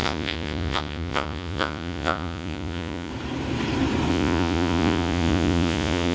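A few sharp, irregular knocks in the first couple of seconds over a steady low burner rumble. Then puri dough deep-frying in a large karahi of hot oil takes over as a steady sizzle.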